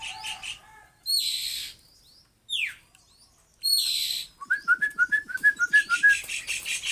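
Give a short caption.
Young Javan mynas (jalak kebo) begging while being hand-fed.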